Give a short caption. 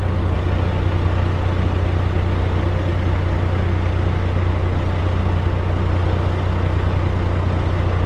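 Steady low hum of an idling engine.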